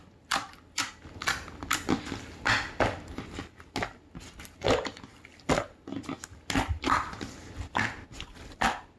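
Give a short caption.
Purple slime being pressed and poked by hand, making sharp wet pops and crackles as air pockets in it burst.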